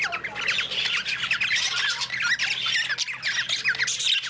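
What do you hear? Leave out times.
Cockatiels and other cage birds chattering and squawking together: a dense, continuous stream of short, high squeaks and whistles, over a steady low hum.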